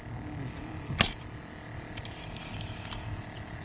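Spinning rod and reel being handled: a short rustling swish at the start, one sharp click about a second in, then a few faint ticks.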